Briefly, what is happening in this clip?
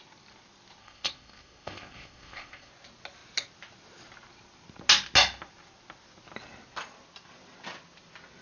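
Scattered plastic clicks and taps as no-drill clip brackets are pressed onto a window frame and a pleated blind is clipped into them.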